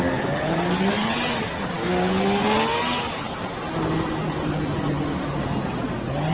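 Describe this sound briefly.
An engine revving, its pitch rising and falling again and again.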